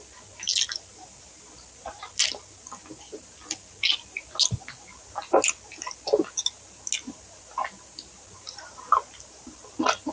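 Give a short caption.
A person chewing and eating chicken inasal with rice: irregular wet mouth clicks and crackles, spaced unevenly, with a few sharper, louder clicks.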